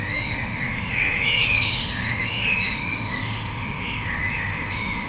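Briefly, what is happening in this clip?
Dawn chorus: many birds singing and calling at once, a dense, unbroken mix of short chirps and trills.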